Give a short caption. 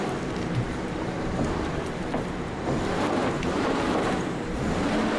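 Tigercat 620E grapple skidder's diesel engine working hard under load as it drags a grapple full of big logs.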